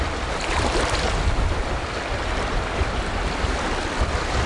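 Steady outdoor rush of river water and wind, with a heavy low rumble of wind buffeting the microphone.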